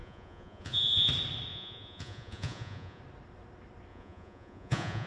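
Referee's whistle blown once, a single steady high tone lasting about a second, signalling the serve in a volleyball match. It is followed by a few light thuds of the volleyball bounced on the gym floor, and a sharp smack near the end as the ball is served.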